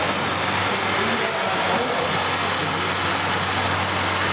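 Diesel engines of demolition-derby combine harvesters running hard as the machines push against each other: a steady, even engine noise with a low hum and no distinct crashes.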